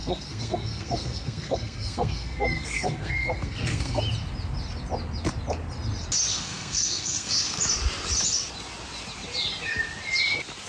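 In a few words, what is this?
chicken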